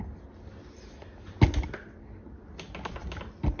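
Air fryer controls clicking a few times as the cooking temperature of 360 degrees and the six-minute time are set: a sharp click about one and a half seconds in, then more around three seconds and near the end.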